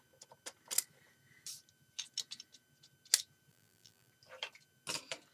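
Lego Hero Factory set's plastic parts clicking and knocking as the model is handled and a section is pulled off. It is an irregular scatter of light clicks, with two sharper ones about a second and a half and nearly three and a half seconds in and a quick run of clicks near the end.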